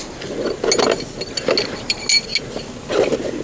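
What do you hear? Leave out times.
Irregular sharp clinks and knocks of hunting gear being handled, about a dozen.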